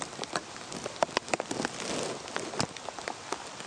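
Heavy rain: a steady hiss of rainfall with many irregular sharp taps of drops striking the plastic poop bag wrapped around the camera.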